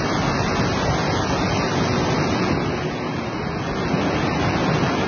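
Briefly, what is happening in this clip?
Muddy floodwater pouring over a concrete irrigation weir: a loud, steady rush of water.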